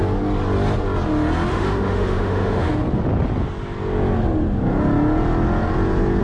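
Dodge Charger Hellcat's supercharged 6.2-litre Hemi V8 accelerating, heard from inside the cabin. The engine note climbs, falls away about two and a half to three and a half seconds in with a brief dip in loudness, then climbs again.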